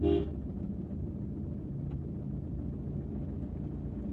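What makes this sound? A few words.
car horn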